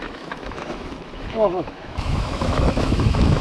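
Wind buffeting the camera microphone and mountain bike tyres rolling over dry dirt and rock singletrack, with scattered rattles from the bike; the rushing noise gets louder about two seconds in. A rider exclaims "oh" about one and a half seconds in.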